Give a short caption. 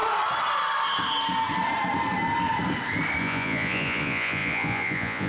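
Floorball players shouting in a large sports hall, with ball and stick knocks.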